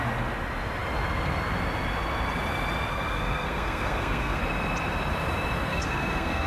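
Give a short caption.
Siemens ICE 4 electric train pulling away.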